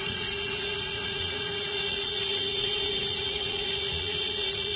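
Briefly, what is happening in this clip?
CNC glass milling machine's spindle cutting a round hole in a glass pane under water coolant spray. It gives a steady high whine over a hissing grind of bit, glass and spraying water.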